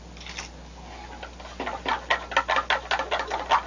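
A quick run of small sharp clicks and ticks, several a second, starting about two seconds in, over a low steady hum.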